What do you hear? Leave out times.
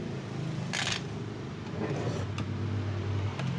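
Clicks, knocks and a brief clatter from an audio mixer's chassis being tipped and opened.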